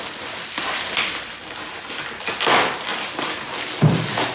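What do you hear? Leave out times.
Plastic packaging crinkling and rustling as it is pulled open by hand to unwrap a new clutch slave cylinder, in irregular handling noises with a few louder crunches.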